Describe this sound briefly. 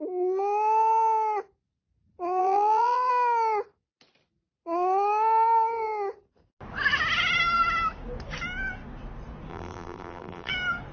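A domestic cat meowing: five long, drawn-out meows with short silences between them, each rising and falling slightly in pitch.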